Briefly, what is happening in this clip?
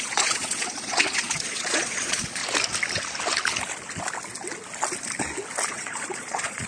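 Sea water splashing and sloshing irregularly.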